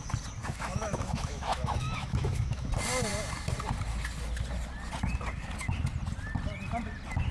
soccer and basketball fields near Maribor stadium, youngsters are playing basketball, nice sound of sports shoes on the wet ground.
(SD702 DPA4060)
Maribor, Slovenia